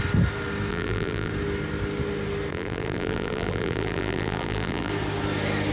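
A vehicle engine idling steadily, with a few low bumps on the microphone in the first half second.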